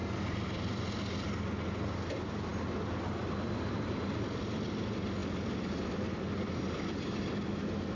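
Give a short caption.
Freight trains rolling past: a steady rumble of steel wheels on the rails over the low hum of diesel locomotive engines, with faint thin wheel-squeal tones.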